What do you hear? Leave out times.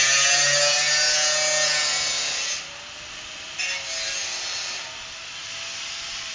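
Angle grinder cutting metal: a loud grinding hiss over a motor whine that sags under load.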